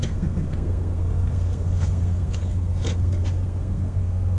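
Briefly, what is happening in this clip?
Home-built wood-fuelled turbocharger furnace (a turbocharger driving a furnace) running with a steady deep rumble and scattered sharp ticks.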